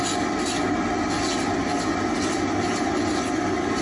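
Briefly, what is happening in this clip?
Dental-lab handpiece with a small disc grinding a milled zirconia full-arch bridge, over the steady running of the dust-extraction unit.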